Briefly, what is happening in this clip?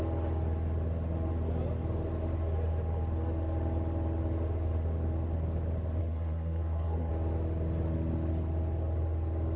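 Cockpit sound of a Cessna 172M Skyhawk in flight: its Lycoming O-320 four-cylinder engine and two-blade McCauley propeller running at a steady, unchanging pitch, a deep, even drone.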